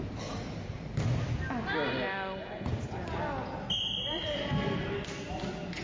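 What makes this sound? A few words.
whistle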